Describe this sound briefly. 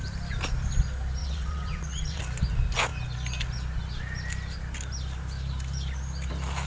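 Caterpillar backhoe loader's diesel engine idling with a steady low rumble, while small birds chirp over it.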